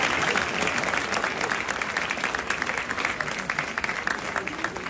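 Audience applauding: a crowd of people clapping, thinning out and dying down near the end.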